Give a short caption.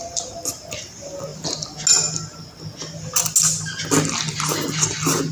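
A man slurping and chewing spicy instant noodle soup.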